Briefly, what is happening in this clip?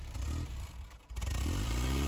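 Land Rover Series III's 2.25-litre four-cylinder petrol engine running on its first start after standing for over 15 years.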